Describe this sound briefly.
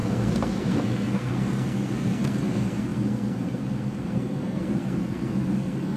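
Steady low engine drone and road noise heard inside a car's cabin as it drives slowly behind a tractor.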